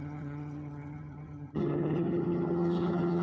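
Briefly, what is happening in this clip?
Off-road race car engines revving hard as several cars go by one after another, the engine pitch dropping away after each pass.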